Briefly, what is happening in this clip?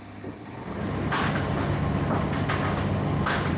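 Indesit IDC8T3 condenser tumble dryer running, its drum turning with the load tumbling and knocking inside.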